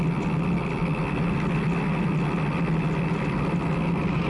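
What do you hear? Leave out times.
Steady rush of wind over the camera microphone, with road noise, on a road bike riding along asphalt.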